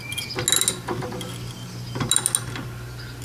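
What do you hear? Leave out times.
Hand ratchet and socket clicking as it tightens the nut on a new lawn-tractor drive idler pulley.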